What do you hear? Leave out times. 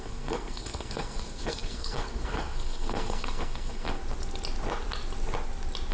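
Close-miked chewing of a hard, crunchy food.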